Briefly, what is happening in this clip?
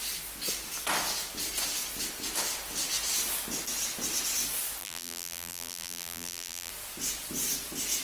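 Handling noise: irregular rustling and rubbing throughout.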